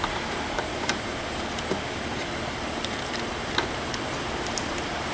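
Light, irregular clicks of hand tools and metal parts as bolts and fittings are worked loose on top of a Chevy 4.3 L Vortec V6, over a steady background hiss.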